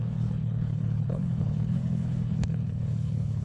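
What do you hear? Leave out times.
Yamaha MT-03 motorcycle engine under way, recorded from the rider's position, rising in pitch under acceleration and dropping at gear changes several times over. Steady wind and road noise runs underneath.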